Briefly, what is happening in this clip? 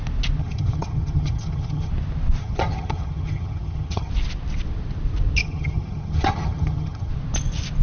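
Tennis rally on a hard court: rackets striking the ball back and forth, with the ball bouncing in between. It comes as a string of sharp pops.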